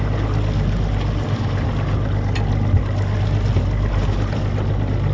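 A boat's outboard motor idling with a steady low hum, under a wash of wind and water noise, and one brief knock about two and a half seconds in.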